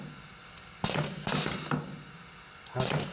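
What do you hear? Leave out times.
Two pneumatic cylinders on a lab trainer panel cycling through an A+ B+ B− A− sequence.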